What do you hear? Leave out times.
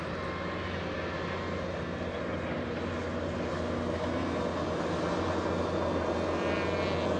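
Radio-controlled aerobatic model airplane in flight.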